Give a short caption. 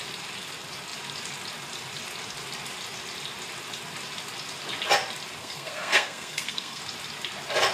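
Fried potatoes and bacon sizzling steadily in a cast-iron pan. Sharp knocks and clanks cut through it.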